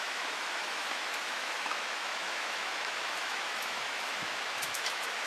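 Steady outdoor hiss of background noise, with a few faint light clicks about four and a half seconds in.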